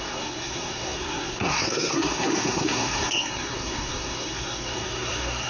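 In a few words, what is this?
faucet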